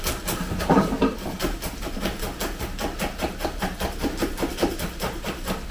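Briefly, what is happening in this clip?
Dense, irregular scratching and crackling of soil and tangled roots as the root ball of a potted Lawson cypress is worked loose for repotting.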